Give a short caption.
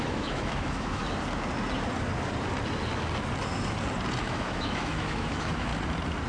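Street ambience: steady traffic and vehicle engines running.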